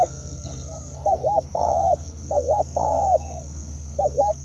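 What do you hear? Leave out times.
Spotted dove cooing in repeated short phrases of a few low coos.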